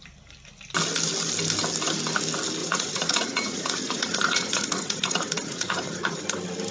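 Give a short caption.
Spices and fresh curry leaves frying in hot oil in a metal pot, stirred and scraped with a wooden spatula.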